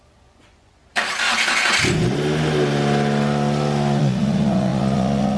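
A 2015+ Subaru WRX's turbocharged flat-four, fitted with an aftermarket IBR exhaust manifold, is cranked by the starter about a second in. It catches a second later, flares briefly, and settles into a steady idle that drops a little in pitch about four seconds in.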